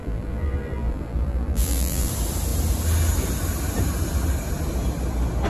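New York City subway 6 train starting to pull out of an elevated station, with a steady low rumble from the cars. A hiss starts abruptly about one and a half seconds in, and there is a sharp clank near the end.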